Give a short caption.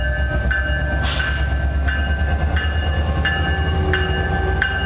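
NJ Transit PL42AC diesel locomotive approaching and passing close by, its engine running with a deep steady drone.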